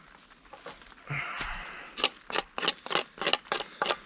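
Knife blade shaving down a dry stick to make kindling. One longer scrape comes about one and a half seconds in, then quick, regular scraping strokes at about four a second.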